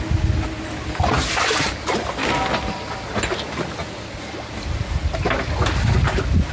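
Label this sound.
hand tools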